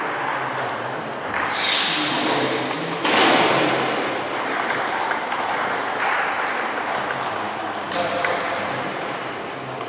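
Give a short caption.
Table tennis ball clicking off the bats and table during rallies, echoing in a large hall, with background voices and a few louder bursts of noise.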